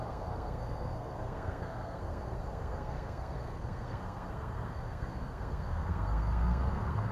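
Outdoor ambience: a steady background hiss with wind rumbling on the microphone, gusting harder about five and a half seconds in, and faint thin steady insect tones.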